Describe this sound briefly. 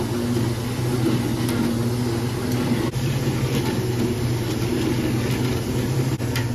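Milkshake spindle mixer running, its motor tone wavering as it blends.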